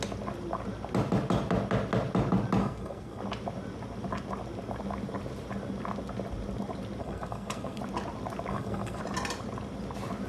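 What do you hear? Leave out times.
Pot of bamboo-shoot soup boiling with a steady bubbling and small pops, stirred with a wooden spatula.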